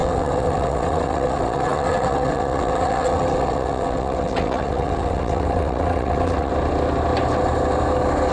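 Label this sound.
belt sander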